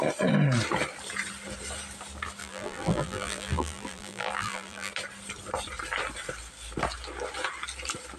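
A gloved hand mixing and squeezing raw fish pieces with seasonings in a plastic basin: wet squelching and plastic rustling, with irregular small knocks and scrapes. A short falling pitched call sounds near the start.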